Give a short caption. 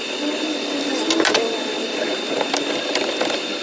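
Small clicks and taps of plastic and metal parts as an RC car's slipper clutch and spur gear are taken apart by hand, with a few sharp clicks.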